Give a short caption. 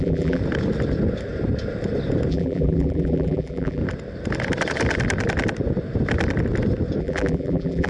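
Wind rumbling on the microphone of an action camera mounted outside a moving vehicle, mixed with road noise, with scattered short clicks and rattles.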